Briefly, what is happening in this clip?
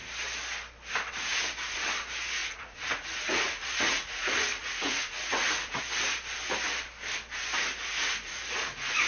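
Coconut-husk floor scrubber (bunot) pushed back and forth across the floor by foot.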